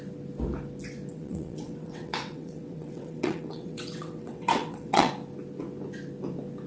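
Soft, wet mouth sounds of eating a white cream-like paste off the fingers: scattered small smacks and squishes, two louder ones around the middle, over a faint steady hum.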